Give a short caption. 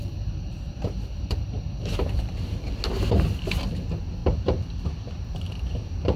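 Scattered short, sharp pops and cracks of distant firecrackers.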